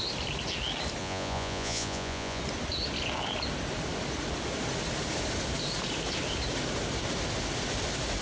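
Outdoor ambience: a steady background hiss with faint, short bird chirps every second or two, and a couple of low thumps near the end.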